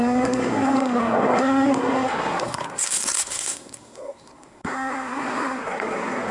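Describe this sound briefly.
Arctic Cat snowmobile engine revving up and down over and over as it is throttled through deep snow.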